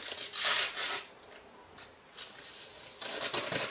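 Irregular rustling and scraping of ingredients being handled and added to a pot on a kitchen counter, in short noisy bursts, loudest about a second in and again near the end.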